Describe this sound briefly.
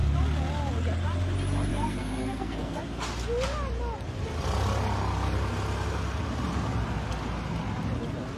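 Street traffic noise.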